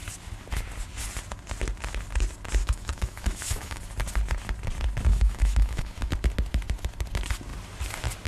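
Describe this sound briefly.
Close-miked ASMR tapping and scratching on a black rectangular object.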